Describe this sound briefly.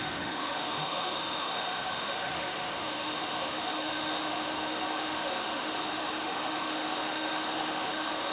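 Hot-air gun (heat gun) blowing steadily.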